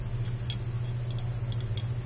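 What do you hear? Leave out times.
A steady low electrical-sounding hum.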